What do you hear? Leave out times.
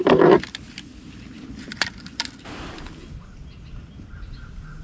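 Handling noise of a caught bass being held and prepared for weighing in a kayak.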